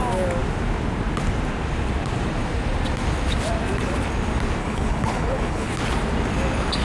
005-NYC outdoor basketball court, ambience
Basketball, Sport, Foley, New-York, Outdoor, Court